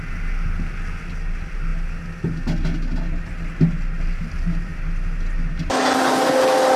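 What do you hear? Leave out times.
A boat's engine hums steadily under wind and sea noise.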